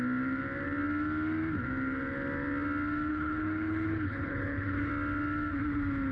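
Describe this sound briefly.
A Radical sports-prototype race car's engine heard from its open cockpit at racing speed. The pitch steps up through gear changes.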